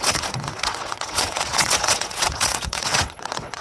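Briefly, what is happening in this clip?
Stickerless plastic 3x3 speed cube being scrambled by hand: rapid, irregular clicks and clacks as its layers are turned quickly.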